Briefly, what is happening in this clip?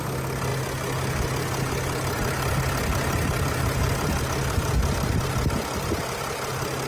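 The 3.0L V6 turbodiesel engine of a 2020 Mercedes-Benz Sprinter idling steadily with its hood open.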